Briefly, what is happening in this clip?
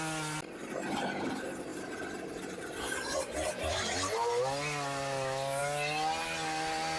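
Gas chainsaw running flat out, cutting deep into a large maple log, its engine note sagging and recovering under the load.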